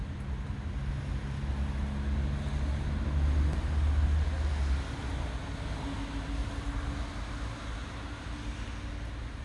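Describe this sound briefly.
Street traffic.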